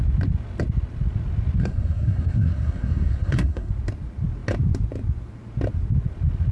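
Small Caframo Dragonfly desk fan running while a cat's paw bats at it: sharp, irregular clicks as the spinning blades strike the paw, bunched together about three and a half to four and a half seconds in, over a low rumble.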